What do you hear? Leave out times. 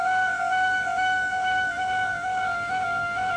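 Japanese level-crossing alarm ringing with a steady, rapidly repeating tone.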